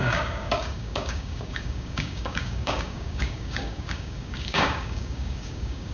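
Chef's knife chopping cilantro on a plastic cutting board: a dozen or so irregular taps, with one louder knock about four and a half seconds in.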